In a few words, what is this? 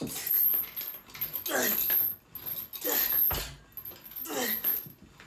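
grunting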